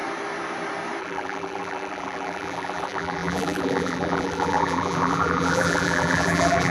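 Electric tram heard from inside the passenger car: a steady low running hum, then about halfway through the traction motors' whine rises in pitch in several stacked tones as the tram accelerates, growing louder toward the end.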